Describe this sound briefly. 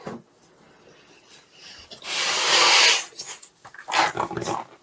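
A pet dog vocalizing in several bursts.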